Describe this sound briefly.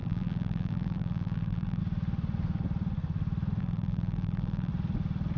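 A vehicle driving steadily, a constant loud low engine and road rumble.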